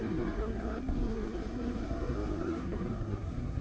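Aprilia Tuono V4 1100 Factory's V4 engine accelerating hard through the gears. Its pitch climbs steadily and drops back at two quick upshifts, about half a second in and about two and a half seconds in. A low rush of wind runs underneath.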